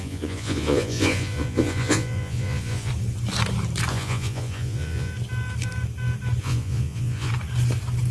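Rubber boots crunching and scuffing over loose brick and stone rubble in irregular steps. Under them run a faint steady low hum and brief high steady tones that come and go.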